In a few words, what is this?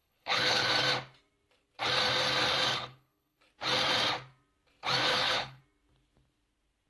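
sewing machine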